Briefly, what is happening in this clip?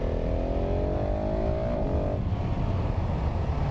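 KTM 690 SMC R's LC4 690 cc single-cylinder engine under way, pulling hard with the revs climbing and dropping back several times as the rider shifts and rolls the throttle on and off.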